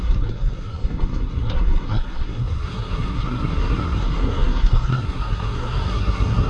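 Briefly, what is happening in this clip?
Wind rushing over the microphone and skis running on groomed snow during a fast downhill run.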